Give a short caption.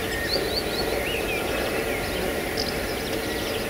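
Birds chirping and singing in short trills over a faint, steady background hum.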